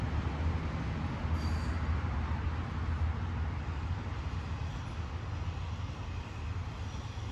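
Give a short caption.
Double-stack intermodal container cars rolling past on the rails in a steady low rumble.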